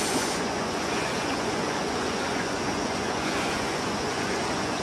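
Steady rushing of flowing river water, an even noise that does not change.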